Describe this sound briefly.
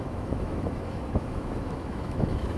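Hero Hunk's single-cylinder engine running while riding in traffic, with wind rush on the microphone.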